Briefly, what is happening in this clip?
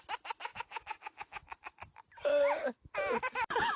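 A young woman laughing.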